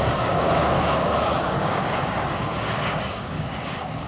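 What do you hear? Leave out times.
Airbus A320 jet airliner on final approach, gear down, its engines running steadily. The sound swells to a peak as it passes close.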